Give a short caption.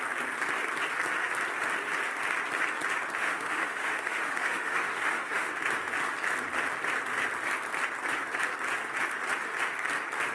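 Concert audience applauding steadily: a dense, continuous patter of many hands clapping.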